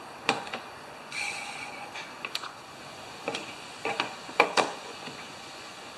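Scattered light clicks and knocks of hard plastic being handled at a lawn mower's fuel tank, with a pair of sharper clicks about two thirds of the way in and two brief soft rustles.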